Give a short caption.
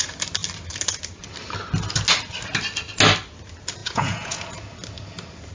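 Scissors snipping through a foil trading-card booster pack, with the crinkle of the foil wrapper.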